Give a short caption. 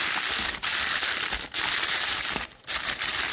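Clear plastic wrap crinkling as it is pulled and peeled off a cone air filter.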